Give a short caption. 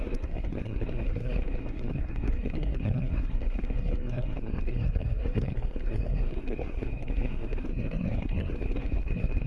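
Motorcycle riding at a steady cruising speed: a constant engine drone mixed with wind rushing over the microphone.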